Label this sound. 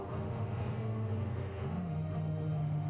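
race car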